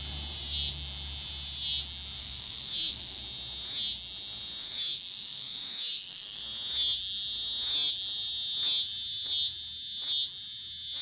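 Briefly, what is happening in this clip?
Eastern scissor grinder cicada (Neotibicen winnemanna) calling.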